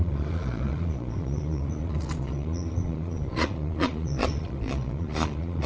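A person chewing crisp green food: a run of sharp crunches, about two or three a second, beginning a little over two seconds in.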